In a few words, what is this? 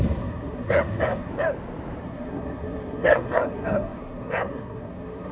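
dog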